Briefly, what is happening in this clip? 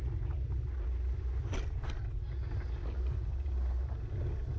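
Steady low rumble of wind buffeting a handlebar-mounted camera while the bike is ridden, with a constant mid-pitched hum underneath.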